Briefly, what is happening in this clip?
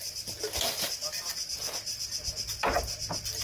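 A steady high-pitched chorus of insects, with scattered clicks, taps and rustles of handling close by.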